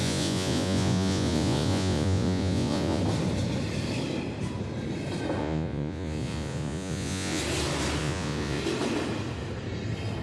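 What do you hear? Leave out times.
Double-stack intermodal well cars of a freight train rolling past: a loud, steady rumble and rattle of steel wheels on the rails.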